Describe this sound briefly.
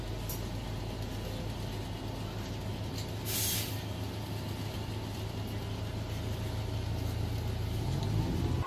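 Cabin noise of a Los Angeles Metro city bus under way: a steady low engine and drivetrain drone.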